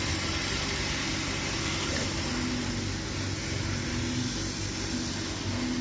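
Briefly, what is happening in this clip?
CO2 laser cutting machine running a cutting pass through 18 mm plywood: a steady hum and hiss.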